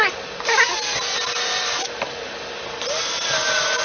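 Ridgid cordless drill with a step drill bit boring through a plastic bucket, in two runs with a short pause between. The first starts about half a second in and stops at about two seconds; the second starts about three seconds in.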